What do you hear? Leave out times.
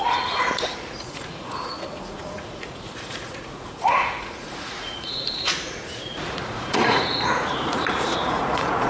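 Metal hand tools clicking and knocking against engine timing-belt parts.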